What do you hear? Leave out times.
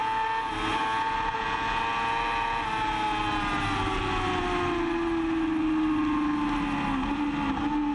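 2005 Yamaha R6's 600 cc inline-four running hard on track.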